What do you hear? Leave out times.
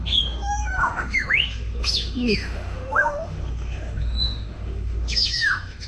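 Aviary birds calling: a busy run of short whistles, chirps and squawks, many sweeping quickly up or down in pitch.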